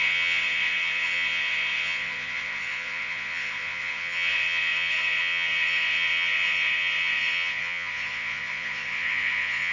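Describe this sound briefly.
Sound system of an N scale model diesel locomotive playing its diesel engine running, with two long horn blasts.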